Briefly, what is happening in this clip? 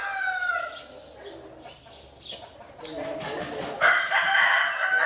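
Bantam roosters crowing.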